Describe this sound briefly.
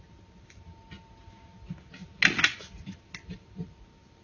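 A series of sharp clicks and taps.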